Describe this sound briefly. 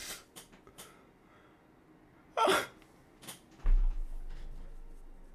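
A man's breathy, choked sounds: sharp sniffs and sob-like gasps, the loudest with a short voiced catch.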